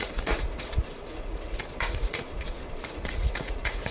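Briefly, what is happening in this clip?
Cards being handled and shuffled.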